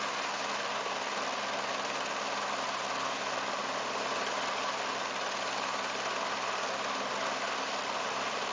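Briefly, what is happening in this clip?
Eurocopter AS350 Écureuil (Esquilo) helicopter's turboshaft engine and rotor running steadily on the ground, a constant turbine whine with rotor blade noise.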